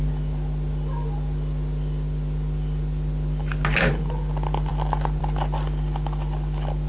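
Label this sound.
glue gun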